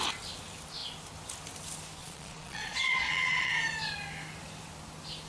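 A rooster crows once, faintly, about two and a half seconds in, over a faint low steady hum.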